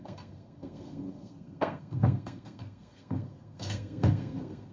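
A few short knocks and clicks of coffee thermos flasks being handled and set down on a kitchen counter.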